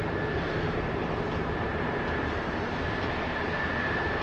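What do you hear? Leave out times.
Steady airport apron noise as a tow tractor moves an airliner: a continuous roar with a faint high whine.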